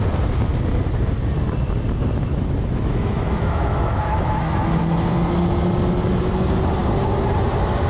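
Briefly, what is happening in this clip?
Car driving fast on a race circuit, heard from a camera mounted low at the front.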